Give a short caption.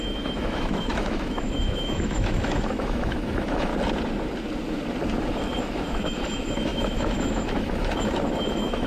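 An e-mountain bike rattling and its tyres rumbling over a dirt singletrack on a descent: a steady rough clatter full of small knocks. A faint high whine comes and goes.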